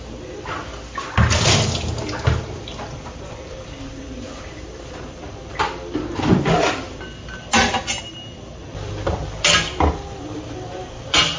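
Metal spatula clanking and scraping against an iron wok as cassava leaves are turned in it over a gas flame, several sharp clanks with quieter wet rustling between.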